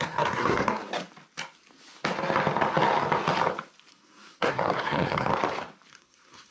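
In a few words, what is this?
shovel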